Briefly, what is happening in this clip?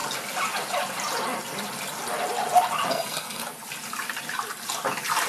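Kitchen tap running steadily into a stainless-steel sink of dishes while a glass and crockery are rinsed by hand under the stream. Occasional sharp clinks of dishes and glass knocking together.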